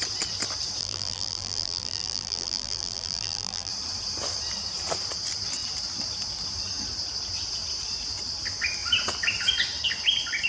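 Steady high-pitched drone of insects in the trees, with a quick run of short chirping calls about three-quarters of the way through and a few light clicks and rustles. The sound fades out at the end.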